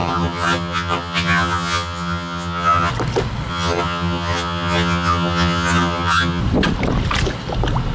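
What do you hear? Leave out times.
Small choppy waves lapping and slapping against a jet ski's hull, in many short irregular splashes over a steady low hum.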